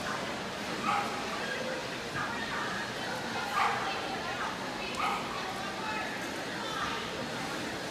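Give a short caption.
Dogs barking and yipping repeatedly in many short barks throughout, over background chatter of people.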